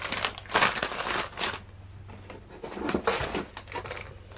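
Plastic soft-bait packages crinkling as they are handled, in two bursts of rustling with a short lull between.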